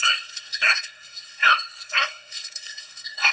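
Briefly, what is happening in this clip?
Beagles baying.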